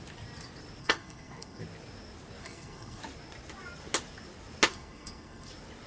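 Steel plates and bowls clinking as a meal is eaten by hand from them: a handful of sharp, short clicks, the loudest about four and a half seconds in, over a faint steady high tone.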